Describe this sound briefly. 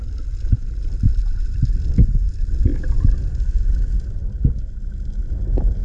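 Underwater camera sound: a muffled low rumble of moving water with many short scattered clicks and knocks, and a faint steady high tone.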